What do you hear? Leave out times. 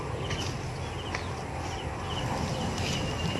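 Wood fire burning in a mud-walled brick kiln, a steady rush with scattered crackles and pops.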